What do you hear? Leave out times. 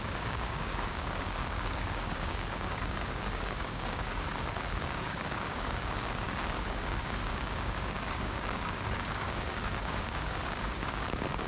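Heavy rain falling on an umbrella overhead: a dense, steady patter of drops.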